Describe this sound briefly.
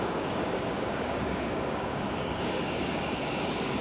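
Jet engines of an Airbus A320 running at high power on its takeoff roll down a wet runway, a steady, even noise with no breaks.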